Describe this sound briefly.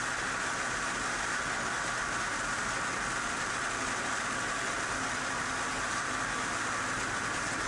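Home-made Van de Graaff generator running, its small electric motor salvaged from an ice machine driving the belt with a steady whirring noise.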